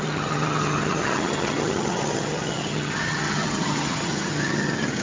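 A small motor-vehicle engine running steadily amid street traffic noise, with a low hum under a steady hiss.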